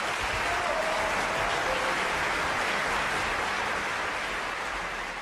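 Audience applauding: dense, steady clapping from a crowd that tapers off near the end.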